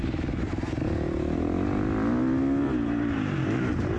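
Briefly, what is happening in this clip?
Motocross bike engine heard from the rider's helmet camera, revving hard and easing off again and again as the throttle is worked through the corners and over the rises.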